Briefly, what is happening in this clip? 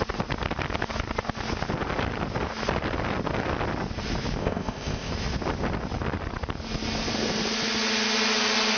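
Hexacopter drone's motors and propellers humming at a steady pitch, picked up by cameras mounted on the drone, with wind buffeting the microphones.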